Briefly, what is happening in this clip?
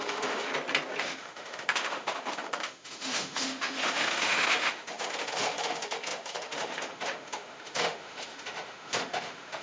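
Plastic K'Nex fruit machine mechanism running through its plays: dense, rapid clicking and clattering of the K'Nex parts and reels, with ping-pong balls rattling through as wins of four and eight balls are paid out.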